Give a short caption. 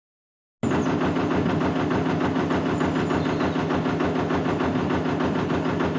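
Narrowboat engine running steadily under way, a fast even chugging with a steady hum.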